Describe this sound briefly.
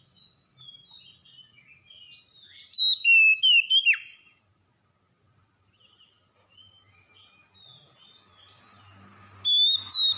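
Oriental magpie-robin singing.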